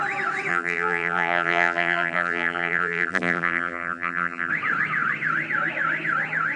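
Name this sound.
car alarm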